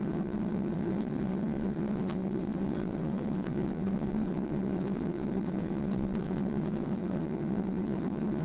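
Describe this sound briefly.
Boeing 737-200's Pratt & Whitney JT8D jet engines running at low taxi power, heard from inside the cabin over the wing: a steady, loud low rumble with a thin whine held at one pitch.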